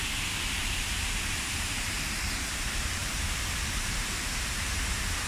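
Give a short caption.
Artificial waterfall: water pouring off a rockwork ledge in many thin streams and splashing down, a steady, even rush of falling water.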